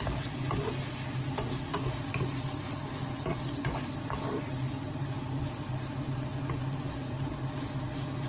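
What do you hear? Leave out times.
Wooden spatula stirring shrimp, tomato and onion sautéing in a nonstick pan, with a faint sizzle under a steady low hum.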